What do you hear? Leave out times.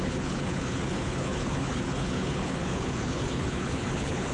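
Steady rushing airflow noise in the cockpit of a Schweizer SGS 2-32 glider in flight: a loud, even rush with no clear tones or breaks.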